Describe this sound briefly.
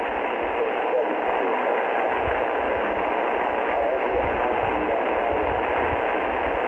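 Icom IC-R30 receiver in upper-sideband mode on 6.955 MHz giving out steady shortwave static with a weak pirate station's signal buried in the hiss.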